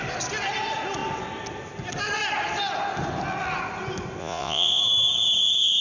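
Referee's whistle blown in one long, steady blast about five seconds in, stopping the wrestling. Before it, voices of coaches and spectators shouting.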